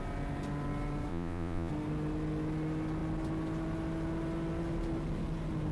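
BMW E46 M3's S54 inline-six pulling at full throttle in one gear, heard inside the cabin, its note rising steadily for about six seconds as the car accelerates, then falling away near the end.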